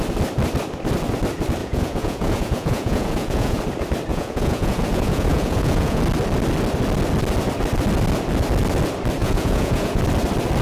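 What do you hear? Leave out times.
Aerial fireworks going off in a dense barrage of loud bangs and crackles in quick succession.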